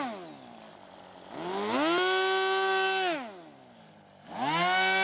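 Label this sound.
model airplane engine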